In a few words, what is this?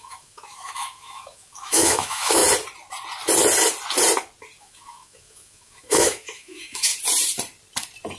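noodle slurping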